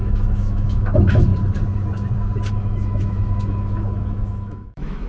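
Steady low hum inside a Eurostar high-speed train carriage, with a faint high whine, a few light clicks and a brief louder rumble a little over half a second in. Near the end the hum cuts off abruptly and a slightly different cabin hum takes over.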